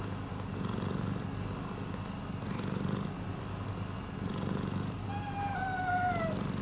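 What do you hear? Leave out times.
Long-haired domestic cat purring steadily.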